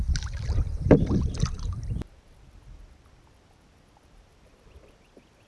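Close, rumbling handling noise with scattered knocks on a kayak while a fish is held up to the camera, cut off abruptly about two seconds in. After that only faint, quiet ambience remains over calm river water.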